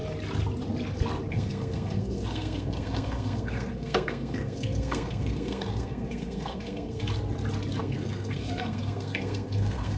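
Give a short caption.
Water running and splashing.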